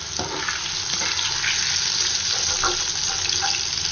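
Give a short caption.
Spice-coated potato sticks frying in hot oil in a kadai: a steady sizzle and bubbling, with a slotted spoon stirring and scooping through them.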